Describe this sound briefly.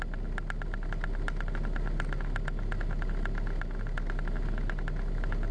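Truck engine idling steadily, a deep even hum heard from inside the cab.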